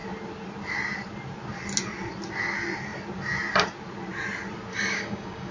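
Birds calling repeatedly in the background, short calls about once a second, over a low steady hum, with two sharp clicks about one and a half and three and a half seconds in.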